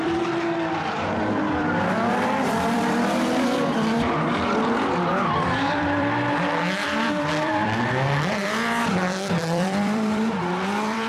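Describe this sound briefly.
Drift cars' engines revving, their pitch rising and falling over and over with the throttle, over the squeal and hiss of tyres sliding.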